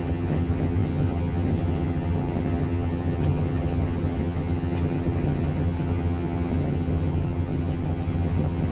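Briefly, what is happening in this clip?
Airbus A380's jet engines at taxi power heard from inside the cabin: a steady low rumble with a hum of several steady tones.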